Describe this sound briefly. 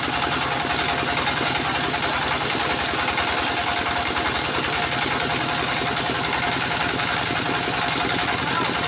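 Stationary single-cylinder diesel engine running steadily under load, driving a circular sawmill blade that is cutting through a soft waru log. A high hiss from the cut grows and fades over the engine's even, rapid firing pulse.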